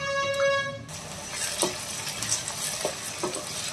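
A steady horn-like tone sounds once for about a second at the start and stops abruptly. Then onions and ginger-garlic paste sizzle in hot oil while a spatula stirs them, scraping against the pan every second or so; the paste is being fried until its raw smell is gone.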